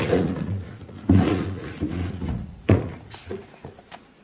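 Wooden speaker enclosure being handled and shifted on a table, giving three dull knocks about a second and a half apart.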